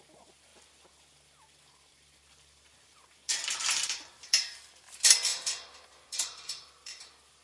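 A metal-framed wire-mesh gate rattling and clanking as it is swung shut, with a loud rattle about three seconds in, a sharper clang with some metallic ringing about two seconds later, then a few smaller knocks. Faint chicken clucks are heard before it.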